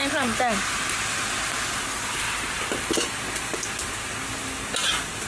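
Stir-fried vegetables and pork sizzling in a wok, with a steady hiss. From about three seconds in, a metal spatula scrapes and clicks against the pan several times as the food is tossed. A brief voice sounds in the first second.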